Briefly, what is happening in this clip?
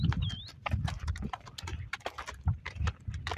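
Donkey's hooves clip-clopping on a gravel track, a quick irregular run of steps over a low rumble.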